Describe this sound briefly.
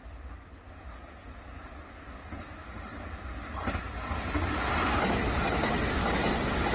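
A Taiwan Railways EMU900 electric multiple unit runs through the station at speed without stopping.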